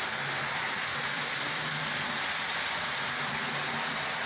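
Model railway train running round the track: a steady whirring rumble from the locomotive's motor and the wheels on the rails.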